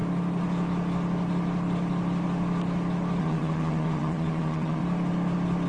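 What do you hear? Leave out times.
Car wash machinery running with a steady low drone.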